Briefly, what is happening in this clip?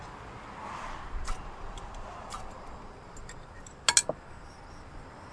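Scattered light clicks and clinks from handling a portable gas camp stove and metal cooking gear.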